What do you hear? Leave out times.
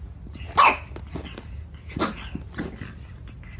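Pug puppy barking in short, sharp yaps at its own reflection in a mirror, with about five louder barks among quieter ones spread through.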